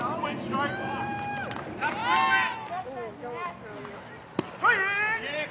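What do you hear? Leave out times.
Voices of players and spectators at a youth baseball game shouting and calling out across the field in several drawn-out yells, none of them clear words.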